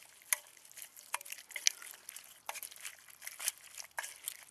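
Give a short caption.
Blue plastic spoon stirring vegetable chunks in liquid in a stainless steel camp pot, with irregular clicks and scrapes as it knocks against the pot.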